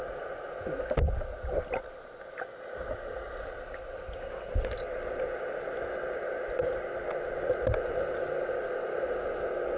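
Underwater sound picked up through a diving camera: a steady drone, broken by sharp knocks and clicks from a speargun and its metal spear shaft being handled, the loudest about a second in, then around five seconds, and twice near seven and eight seconds.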